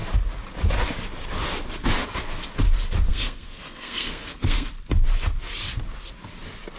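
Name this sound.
rustling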